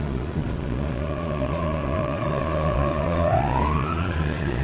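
Mitsubishi IGBT-VVVF inverter whine of a Yokohama subway 3000S train pulling away, heard inside the car: a steady tone starts about a second in and rises in pitch after about three seconds as the train gathers speed, over a low running rumble.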